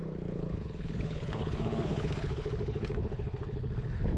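Motorcycle engine running steadily while riding, its firing note holding an even pitch, with a low rushing noise underneath.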